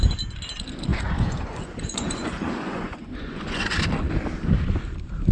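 Gloved hands handling an ice-fishing rod and spinning reel close to a chest-mounted microphone: rustling and light irregular knocks, with a low rumble at the start.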